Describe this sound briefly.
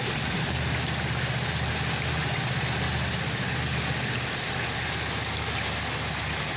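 A river flowing over rocks, a steady rush with a low rumble underneath.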